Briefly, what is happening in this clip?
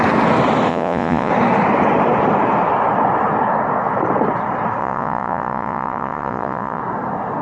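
Road traffic on a nearby street.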